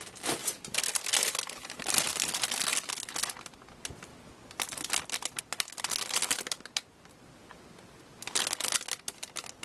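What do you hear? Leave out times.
Thin clear plastic bags crinkling as sealed model-kit runners are handled and turned, in bursts with short quieter pauses between.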